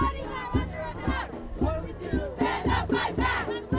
Speech > Conversation / Crowd
Protest Chants - Women's March 2018 in NYC
Recorded on a Zoom H1 at the 2018 Women's March held in New York City, NY, USA
chants, crowd, demonstration, march, people, protest, voice